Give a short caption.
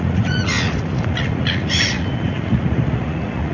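Gulls calling.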